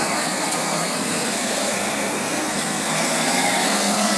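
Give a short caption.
Street traffic: cars driving by on a wet road, a steady hiss of tyres on water with engine noise underneath, and faint distant voices.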